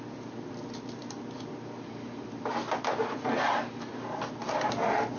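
Plastic clicks and scraping as a netbook LCD panel is pried up and lifted out of its plastic lid. A quiet first half, then a cluster of sharp clicks and rustling from about halfway through.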